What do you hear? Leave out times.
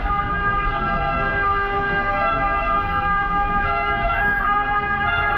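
Emergency vehicle siren sounding steadily over street traffic noise.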